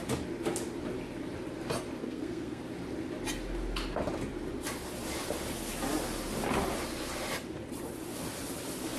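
A knife knocks a few times on a plastic cutting board. Then water sprays in two long spells with a short break between them.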